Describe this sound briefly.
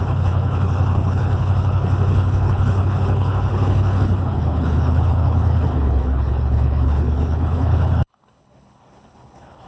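Old Chevrolet square-body dually pickup's engine running.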